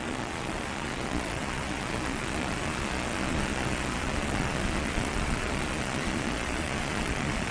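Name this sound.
waterfall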